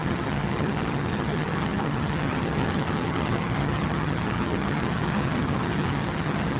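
Fast mountain river rushing over rocks in white-water rapids: a steady, unbroken sound of churning water.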